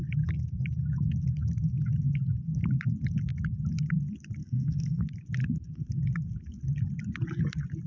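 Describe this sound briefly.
Muffled underwater sloshing and bubbling picked up by a camera below the surface, with a few sharp clicks scattered through.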